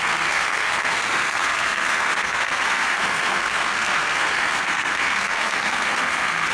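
Audience applauding steadily in a concert hall: a dense, even sound of many hands clapping.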